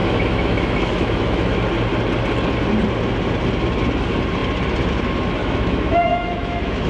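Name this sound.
diesel locomotive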